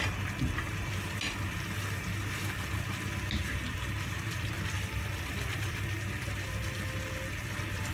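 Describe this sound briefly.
Wok of glass noodles cooking in broth on a gas burner, with a steady sizzle.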